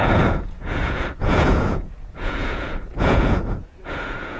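A man breathing hard after climbing a hill on foot in full motorcycle gear in the heat, three heavy breaths about a second and a half apart.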